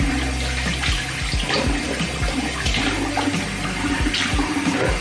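Tap running into a bathroom sink, with irregular splashes as water is scooped up by hand and splashed onto a face.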